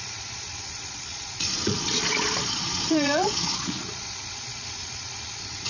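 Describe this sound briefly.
Water being poured into a pot of dry yellow split peas, one measured cup at a time.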